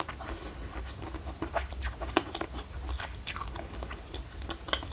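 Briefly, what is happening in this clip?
Close-miked eating: biting and chewing chicken feet, with many irregular crunchy, wet clicks.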